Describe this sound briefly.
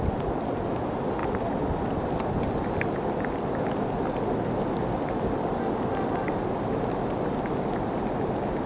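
Steady rain falling, an even rushing hiss with scattered sharp drop ticks.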